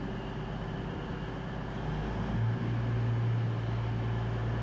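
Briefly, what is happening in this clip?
Diesel train engines running steadily at a station platform, a constant low engine hum.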